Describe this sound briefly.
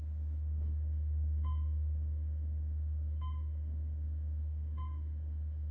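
Otis Series 1 traction elevator starting off and travelling.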